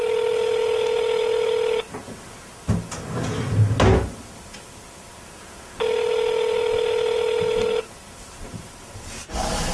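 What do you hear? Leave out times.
Telephone ringing in the North American cadence.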